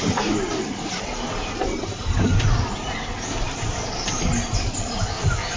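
Rainforest-clearing ambience: scattered bird calls and insect chirps over a low rumble, with a few faint clicks.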